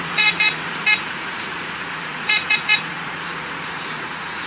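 Fisher F44 metal detector beeping as a handful of soil is passed over its search coil: three short beeps in the first second and three more about two and a half seconds in. The beeps show that the small metal target is in the handful of soil.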